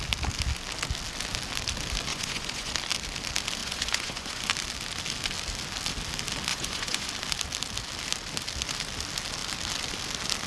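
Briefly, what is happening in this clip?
Log campfire burning, crackling with many small pops over a steady hiss.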